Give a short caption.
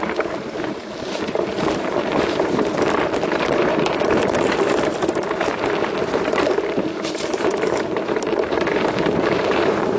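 Downhill mountain bike rolling fast over a loose gravel trail. The tyres make a continuous crunching hiss, with frequent rattles and knocks from the bike over stones and bumps.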